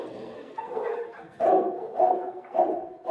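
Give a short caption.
Dogs in shelter kennels barking over and over in runs of quick barks.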